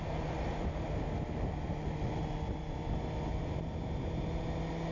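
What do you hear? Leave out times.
Suzuki Bandit 600's inline-four engine running under way, its note rising and falling with the throttle.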